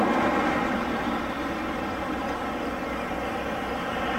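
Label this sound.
vehicle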